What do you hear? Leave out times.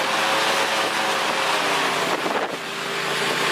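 2012 Country Clipper zero-turn mower's Kohler 725 cc two-cylinder gas engine running.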